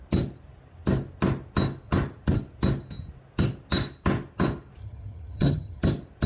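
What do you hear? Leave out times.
Hand hammer striking a red-hot railroad spike on an anvil, forging an axe head's blade and beard.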